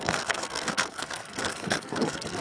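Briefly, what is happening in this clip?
Mountain bike ridden fast over a rough dirt forest trail: tyres running on dirt and roots, and the bike clattering and rattling over bumps, with wind noise on the microphone.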